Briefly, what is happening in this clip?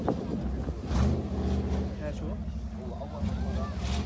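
Off-road vehicle's engine running with a steady low drone, under the chatter and shouts of a crowd of spectators, with a few short rushes of noise.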